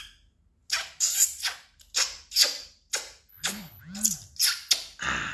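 A woman making a dozen or so short, breathy mouth sounds in quick, uneven succession, two of them with a brief voiced rise and fall in pitch.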